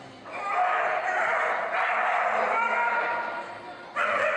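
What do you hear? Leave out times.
A dog barking and yipping in long, high-pitched, excited runs, with short breaks between them.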